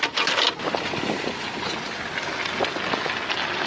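A few sharp clattering noises in the first second, then the steady hiss of a gas camping stove burner under a cast-iron pot.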